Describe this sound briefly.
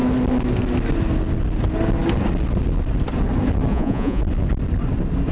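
Modified Subaru BRZ's flat-four engine, heard from inside the cabin, revving high under hard driving, its pitch rising and falling with throttle and cornering.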